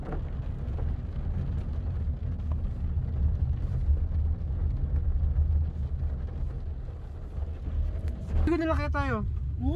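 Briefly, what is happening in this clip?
Steady low rumble of road and engine noise heard inside the cabin of a moving car.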